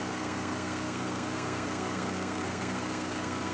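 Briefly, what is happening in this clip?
Kubota PRO75G combine harvester's 75-horsepower engine running steadily.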